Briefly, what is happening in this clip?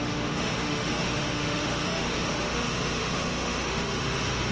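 Small scooter engine idling steadily while a carbon-cleaning liquid is fed into it from a syringe.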